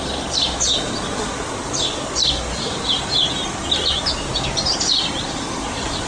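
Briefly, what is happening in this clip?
Small birds chirping outdoors, short high notes repeated many times throughout.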